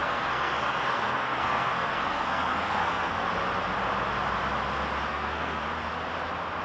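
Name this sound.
traffic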